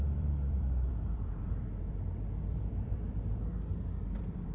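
Car cabin noise while driving slowly: a steady low engine and road rumble, with a stronger low hum for about the first second.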